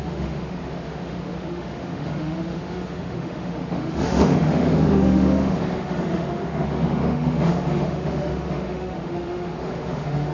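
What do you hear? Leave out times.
Engine of a 1989 Pontiac Firebird Trans Am heard from inside the cabin, rolling at low speed with a few short rises in pitch as it pulls along.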